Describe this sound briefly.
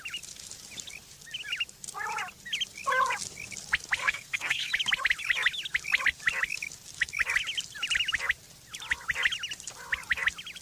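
Quail (batair) calling over and over: a long series of short, pitched calls, bunched in runs with brief gaps between.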